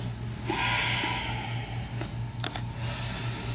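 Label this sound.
breathing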